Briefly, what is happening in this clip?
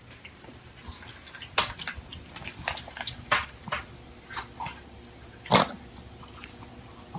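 Dog eating from a bowl: faint, irregular crunching and chewing clicks.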